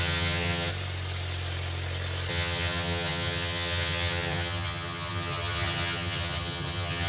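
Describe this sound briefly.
A straight-piped Farmall Super M tractor's four-cylinder engine running steadily while it powers a sawmill.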